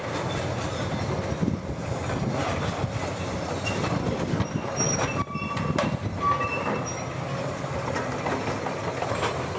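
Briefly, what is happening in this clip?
Cat 329E hydraulic excavator working demolition: its diesel engine running steadily under load while the bucket tears into a concrete-block wall, with continual crunching and clattering of breaking block and rubble and a few short, high squeals.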